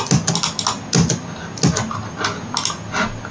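Computer keyboard keys clicking irregularly, a few quiet clicks a second.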